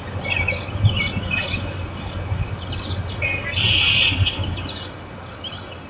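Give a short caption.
Spring chorus of small songbirds chirping and trilling over a steady outdoor background.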